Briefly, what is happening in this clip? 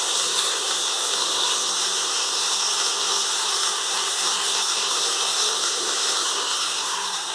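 Corded electric drills, an orange Black & Decker hammer drill and a green drill, running free with no load and their triggers locked on.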